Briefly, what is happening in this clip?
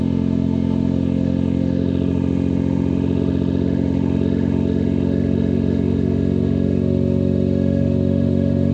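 Cold start of a Perodua Viva fitted with a stock Daihatsu Mira Avy turbo engine, heard at a Jasma FGK muffler.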